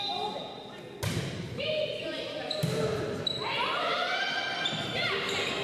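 A volleyball being struck, indoors on a gym court. A referee's whistle carries on until about half a second in, then a sharp smack of the serve is heard, and a second hit follows about a second and a half later. After that, players and spectators shout and call out as the rally goes on, with the sound echoing around the hall.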